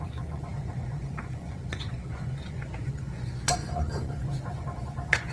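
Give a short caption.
Scattered light clicks and knocks of kitchen utensils against a saucepan on a gas stove, over a steady low hum.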